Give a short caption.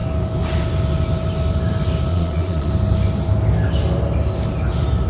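Outdoor ambience dominated by a steady high-pitched drone of insects, over a low rumbling noise and a faint steady hum.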